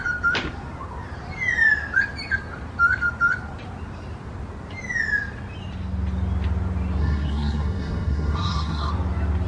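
Birds calling with short, repeated falling whistles, with one sharp click about half a second in. About five and a half seconds in, a steady low hum starts and carries on under fainter bird calls.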